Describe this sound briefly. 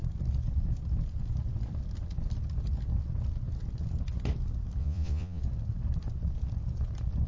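Fire crackling.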